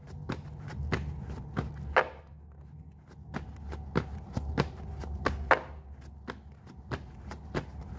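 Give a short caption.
Tarot cards being shuffled by hand.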